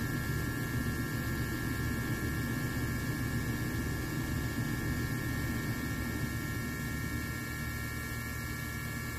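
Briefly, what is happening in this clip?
Hyundai Wia F400 CNC vertical machining center running a machining program: the spindle and drives give a steady whine of several tones over a hum.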